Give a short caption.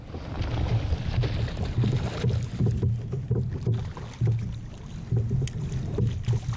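Wind rumble and irregular low thumps of handling noise on a kayak-mounted microphone while a hooked largemouth bass is fought to the side of the kayak.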